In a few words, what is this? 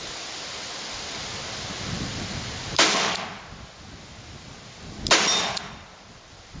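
revolver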